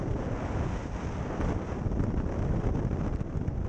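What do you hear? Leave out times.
Wind buffeting the microphone of a camera mounted on a motorcycle riding at road speed, a steady rumbling rush with the bike's engine and tyre noise mixed in underneath.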